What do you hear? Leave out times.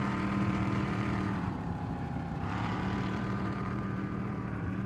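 High-performance offshore powerboat engines running steadily at high speed.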